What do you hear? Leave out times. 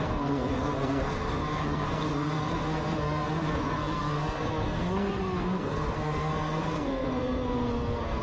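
Dirt bike engine heard from on board, revving up and dropping back again and again as the rider works the throttle around a motocross track.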